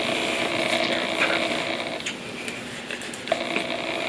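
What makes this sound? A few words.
skin rubbing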